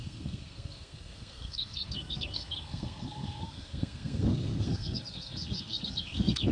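Songbirds singing in two bouts of quick chirping phrases, over a low rumbling noise that swells twice, about four and six seconds in.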